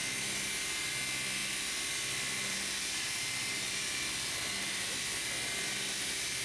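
Double-spindle multi-blade ripsaw with 355 mm circular blades running steadily under power, a loud even hiss with a steady high whine.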